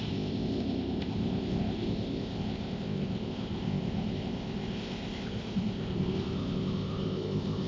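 Front-wheel-drive dirt-track race cars running at speed, a steady drone of engines.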